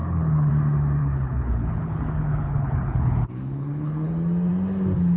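Hyundai Genesis Coupe 2.0T turbocharged four-cylinder with a catless, muffler-delete straight-pipe exhaust, running at a steady low note. After an abrupt break about three and a half seconds in, the exhaust note rises as the car accelerates, then eases off.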